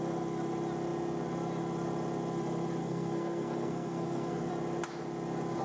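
Portable fire pump's engine idling with a steady drone. A single sharp crack about five seconds in.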